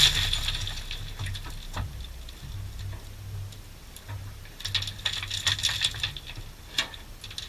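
Scattered clicks and pattering of debris falling as a 6-inch drill bit breaks through the rock ceiling into the cave passage, over an on-and-off low rumble from the drill. The clicks are densest at the start and again around five to six seconds in.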